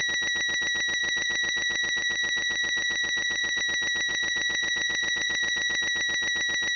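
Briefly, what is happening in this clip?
A boy's high-pitched squeak, held at one unchanging pitch with no break, bright with overtones.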